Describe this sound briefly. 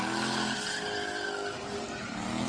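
Drift car engine revving hard, its pitch rising and falling again and again as the driver works the throttle through the slides, with tyres squealing and skidding underneath.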